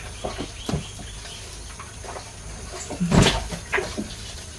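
Light knocks and rustles of a tether rope being handled at a post, with one louder sudden sound about three and a half seconds in.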